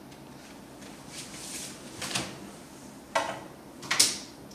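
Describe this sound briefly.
A person moving about close by: scattered rustling and light handling knocks.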